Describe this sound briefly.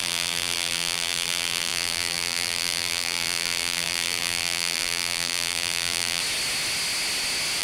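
Blade 180QX micro quadcopter's motors and propellers running steadily, heard through its own onboard camera as a loud, high-pitched whine over a hiss.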